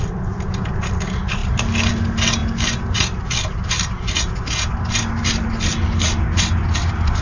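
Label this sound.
ratchet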